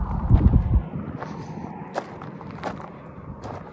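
Footsteps on loose gravel and stony ground: irregular, scattered crunching steps. A low rumble runs under the first second and then stops.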